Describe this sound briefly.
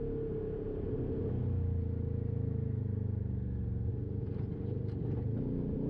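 Polaris RZR XP 1000 side-by-side's twin-cylinder engine running at low revs while rock crawling, its pitch rising and falling with the throttle.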